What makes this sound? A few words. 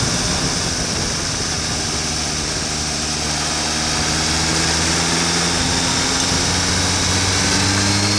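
motorcycle engine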